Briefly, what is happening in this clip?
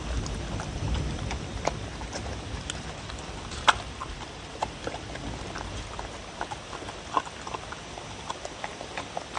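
A dog eating from a wooden bowl: wet chewing and smacking with many quick, irregular clicks as it crunches chopped carrot, bell pepper, egg and meat and its muzzle knocks the bowl.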